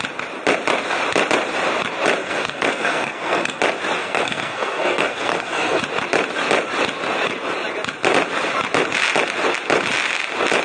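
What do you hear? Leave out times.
Aerial fireworks going off in a dense, unbroken barrage of bangs and crackling stars, loud throughout.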